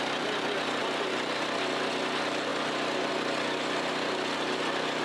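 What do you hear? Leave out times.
The 13-horsepower electric-start engine of a 15-ton firewood processor running steadily.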